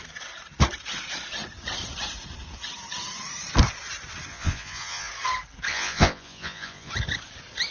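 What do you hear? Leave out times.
Radio-controlled cars' motors whining as they speed up and slow down across the grass, with a number of sharp knocks from jumps, landings or bumps.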